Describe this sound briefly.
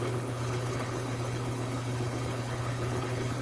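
Taig micro lathe running steadily, its motor and spinning spindle giving a constant hum, while a light finishing cut is taken on a mild steel part with the radius turner.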